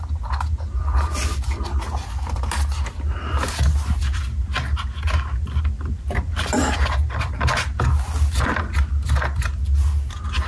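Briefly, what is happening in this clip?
Irregular small clicks, taps and scrapes of a plastic RC car chassis tub and its parts being handled and fitted by hand, over a low steady hum.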